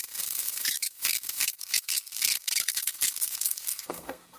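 Bubble wrap and plastic packaging crinkling and rustling in quick irregular snaps as it is cut open with a penknife and pulled off a radiator, with cardboard handled near the end.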